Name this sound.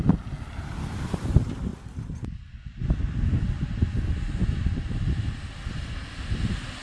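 pouring water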